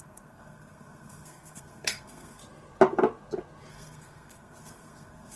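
Spice jar of dried thyme handled and shaken over a bowl of meat: a sharp click about one and a half seconds in, then a quick run of three or four taps about a second later, with faint ticks in between.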